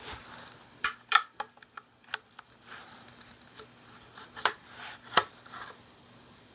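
Sharp metallic clicks and clacks from handling the opened receiver of a Rossi Gallery .22 LR pump rifle: a quick run of small clicks about half a second in, then two louder clacks near the end.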